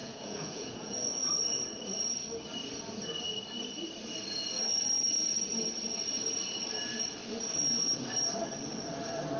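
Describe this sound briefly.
PATH PA5 subway car running at speed, heard from inside the car: a steady rumble of wheels on rail, with high shrill wheel squeal that comes and goes.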